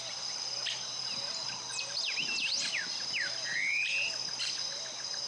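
Streaked flycatcher calling: a run of short, sharp, high squeaky notes and quick downward slurs, with one longer rising note about three and a half seconds in. A steady high insect drone runs underneath.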